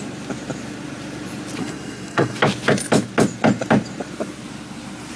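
A car's engine idling steadily, heard from inside the cabin, with a quick run of about eight sharp knocks about two and a half seconds in.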